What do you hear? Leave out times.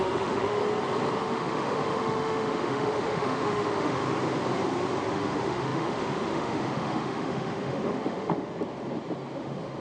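Single diesel railcar pulling away, its engine running under load and steadily fading as it moves off.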